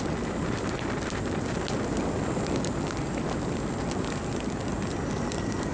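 Steady outdoor ambience with a constant high hiss, broken by a few sharp clicks or cracks, the two loudest about a fifth of a second and just under two seconds in.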